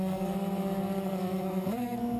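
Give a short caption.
Blade 350 QX quadcopter's four brushless motors and propellers heard from the onboard camera: a loud, steady multi-toned buzz as it hovers and flies.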